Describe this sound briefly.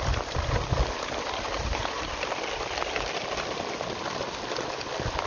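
Open wood fire burning under a covered cooking pot: a steady hiss with scattered small crackles.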